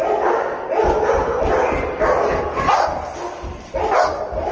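Presa Canario barking over and over, short barks coming roughly twice a second.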